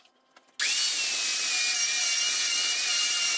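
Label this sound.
angle grinder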